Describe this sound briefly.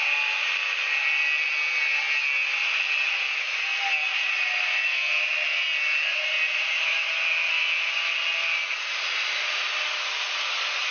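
Angle grinder with a thin cutting disc running steadily with a high motor whine, cutting through a length of threaded steel bar.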